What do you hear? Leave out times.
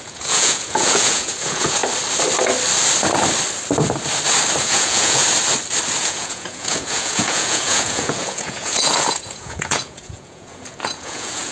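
Plastic wrapping and foam packing crinkling and rustling in irregular bursts as a new engine is unwrapped and lifted out of its cardboard box.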